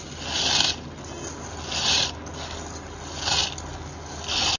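Soaked basmati rice scraped out of a steel bowl into a pressure cooker of broth: four short scrapes of wet grains sliding over metal, about a second and a half apart.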